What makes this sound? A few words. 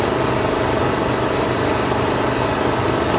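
motor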